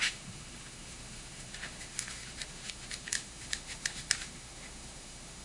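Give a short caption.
A thin paintbrush scratching and tapping against a small plastic bat skeleton as black paint is dabbed into its mouth and ribs.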